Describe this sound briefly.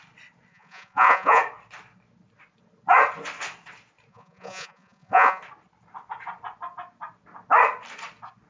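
Black-and-white dog barking at a rooster, about six short separate barks, two of them in quick succession.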